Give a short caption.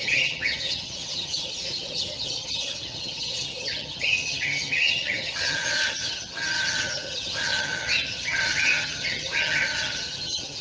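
Common bulbul singing.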